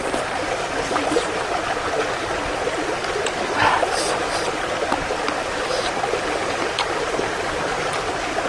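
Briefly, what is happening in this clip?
Steady rushing of a small river.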